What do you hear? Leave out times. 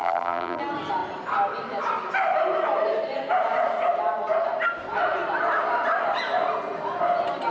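A dog barking and yipping over and over, short high calls that keep coming throughout, with a person's voice among them.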